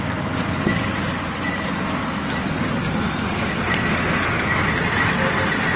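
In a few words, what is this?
traffic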